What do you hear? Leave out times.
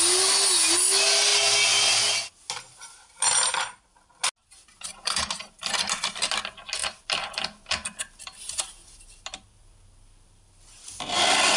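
Angle grinder with a cut-off disc spinning up and cutting steel with sparks. Its pitch rises as it starts and dips each time the disc bites. Short scraping and knocking noises come between.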